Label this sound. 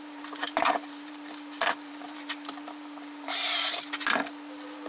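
hand plane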